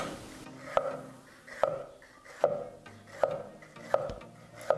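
Kitchen knife chopping red sweet pepper on a wooden cutting board: a steady knock of the blade on the board about every 0.8 seconds, seven strokes in all.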